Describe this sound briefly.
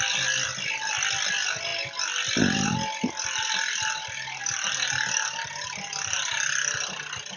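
DT Swiss 350 rear hub with a Bontrager 54-tooth star ratchet freewheeling as the wheel coasts on the stand: a continuous rapid buzz of ratchet clicks.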